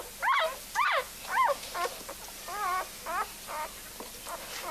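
Newborn puppies crying: a run of short, high-pitched squeals that rise and fall, about two a second, loudest in the first two seconds and fainter after.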